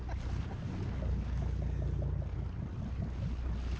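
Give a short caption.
Wind buffeting the microphone over the steady low drone of a sportfishing boat's engine running.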